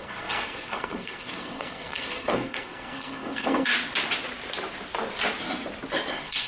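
Scattered light knocks and rustles as paper plates are set down one by one on a hard floor and a large paper sheet is handled.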